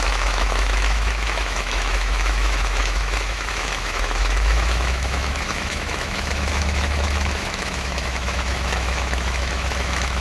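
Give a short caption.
Steady rain falling and pattering on a plastic tarp overhead, with a low rumble underneath.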